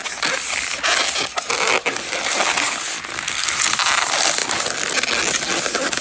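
Inflated latex modelling balloon being twisted and squeezed by hand: a continuous crackling rub and creak of the rubber as the bubbles are turned.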